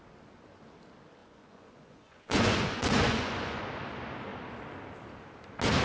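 Aerial firework shells bursting overhead. After a lull come two loud bangs about half a second apart, each trailing off in a long rolling echo, then a third bang near the end.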